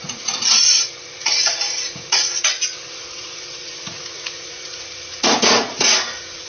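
Metal utensil scraping and clinking against steel cookware as food is tipped from a steel bowl into a steel pan of rice: a run of short scrapes in the first few seconds, then two louder ones near the end.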